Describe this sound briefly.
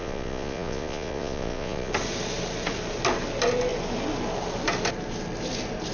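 Sauce-basted eel fillets sizzling on a wire mesh grill over a fire, with a few sharp clicks of metal tongs against the mesh as a fillet is turned over.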